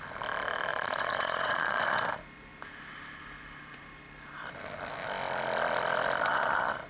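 A man snoring in his sleep: two long, loud snores of about two seconds each, the second building up gradually, with a quieter stretch between them.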